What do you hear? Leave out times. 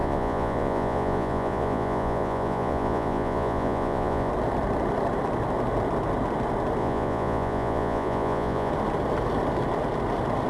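Steady running noise of a car heard from inside the cabin through a dashcam microphone, with a single sharp click late on.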